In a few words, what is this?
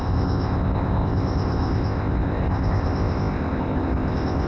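cricket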